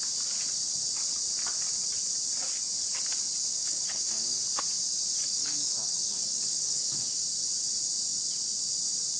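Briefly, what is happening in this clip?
Steady, high-pitched drone of insects calling in chorus, with a few faint knocks and taps scattered through it.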